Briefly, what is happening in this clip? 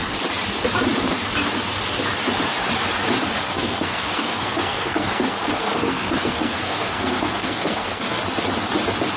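Chopped tomatoes and onions sizzling in hot oil in a kadai, stirred with a steel ladle that clicks now and then against the pan.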